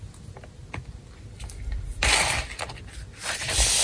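Hands rubbing and smoothing a sheet of paper flat, a soft papery rustle starting about two seconds in and lasting about a second, with a few faint light ticks before it.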